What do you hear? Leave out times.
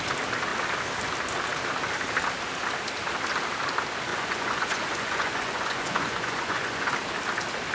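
Steady rain falling during a thunderstorm, with a constant hiss and many separate drops ticking close by.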